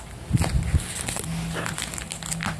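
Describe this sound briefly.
Plastic binder pages crinkling and rustling as a hand turns them.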